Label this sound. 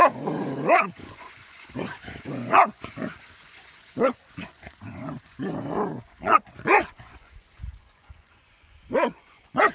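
dog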